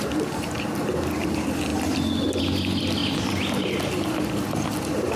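Cats eating wet food out of plastic tubs: a run of small, irregular, wet chewing and lapping clicks.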